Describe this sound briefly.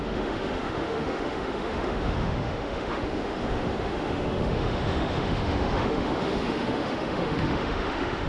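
Ocean surf washing and breaking over jetty rocks, a steady rush of water, with wind rumbling on the microphone.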